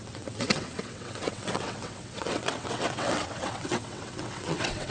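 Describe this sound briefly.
Scattered rustling and light clicking of a guinea pig moving about and picking at hay on pellet bedding.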